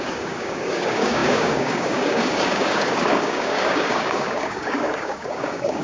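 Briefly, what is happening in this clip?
Sea surf surging in and washing over shore boulders close by. Smaller washes come in the first part.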